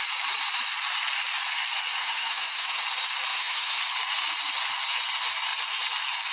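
Steady high hiss with no low end, holding at an even level.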